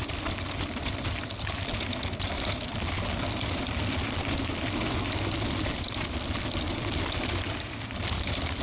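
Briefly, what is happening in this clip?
Mountain bike riding fast down a rough forest singletrack, heard from a handlebar-mounted camera: continuous rattling and clattering of the bike and camera mount over roots and stones, with a low wind rumble on the microphone.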